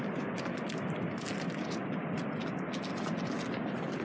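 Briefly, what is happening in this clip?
Steady outdoor rushing noise, with scattered crackles and clicks throughout.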